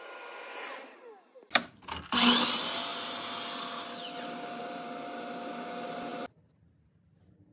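Bosch miter saw motor winding down with a falling whine. After a couple of clicks it is switched on again, spins up to speed with a rising whine and runs loudly, then cuts off suddenly about six seconds in.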